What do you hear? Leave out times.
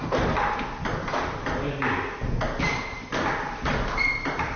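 Table tennis rally: the ball clicking sharply off paddles and the table in quick back-and-forth hits.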